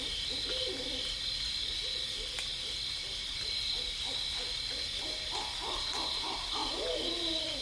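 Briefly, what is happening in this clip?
Owls calling.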